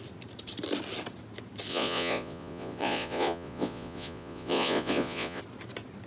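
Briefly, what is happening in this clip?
Chef's knife slicing onion and perilla leaves on a cutting board.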